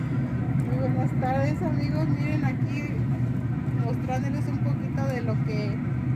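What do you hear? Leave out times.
A steady, loud low mechanical hum with several held tones.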